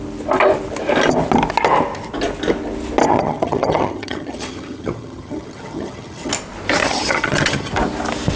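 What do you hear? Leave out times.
Irregular clicks, knocks and light clattering of moulded plastic parts and metal tools being handled on a workbench.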